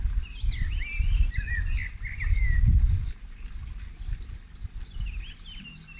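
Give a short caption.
Wind gusting on the microphone in uneven low rumbles.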